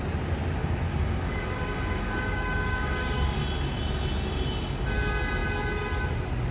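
Road traffic rumbling steadily, with a vehicle horn held twice for a second or two each, about one and a half seconds in and again about four and a half seconds in.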